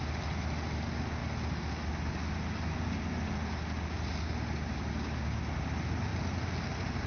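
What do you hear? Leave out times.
Eschlböck Biber 84 wood chipper, with its tractor, running steadily under load as it chips wood and blows the chips out through its spout: a loud, even rush of chipping and blowing over a low engine hum, with a thin high whine.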